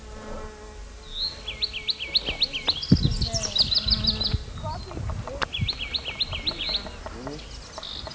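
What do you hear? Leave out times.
Songbird singing outdoors.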